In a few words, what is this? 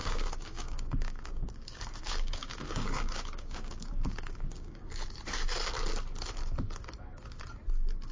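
foil wrapper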